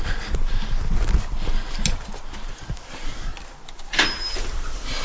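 Wind and handling rumble on a body-worn camera microphone, with footsteps and a few clicks. About four seconds in, a click is followed by a short high beep from the key-card reader at a glass entrance door.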